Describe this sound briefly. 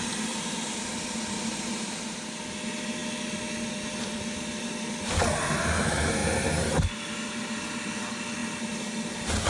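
HART 6-gallon stainless steel wet/dry shop vac running, its floor nozzle sucking dirt off car floor carpet: a steady motor whine over a rush of air.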